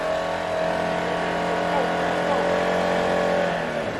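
Side-by-side off-road vehicle's engine running at a steady speed, a loud even drone that holds one pitch, heard from on board.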